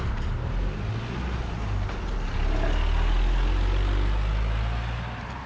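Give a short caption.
Road traffic: a motor vehicle passing close by on the street.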